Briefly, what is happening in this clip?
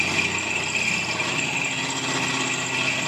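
Pillar drill running and drilling a hole through a model traction engine's steam chest casting.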